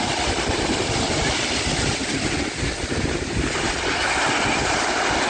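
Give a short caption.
Sea surf breaking and washing up a sandy beach, with wind buffeting the microphone.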